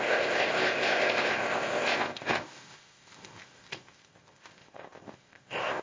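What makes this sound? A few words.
pole saw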